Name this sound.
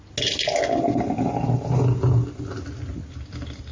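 liquid pouring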